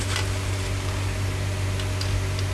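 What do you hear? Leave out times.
A steady low electrical hum with a few faint clicks.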